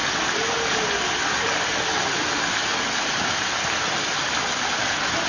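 Water from a decorative indoor waterfall pouring steadily into a shallow pond, a constant rushing splash.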